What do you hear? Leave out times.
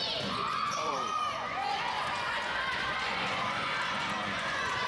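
Basketball game sounds in a gymnasium: a ball being dribbled on the hardwood court and sneakers squeaking in short rising and falling chirps, under spectators' chatter.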